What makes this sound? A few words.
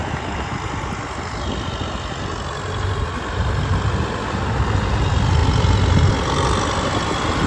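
tractor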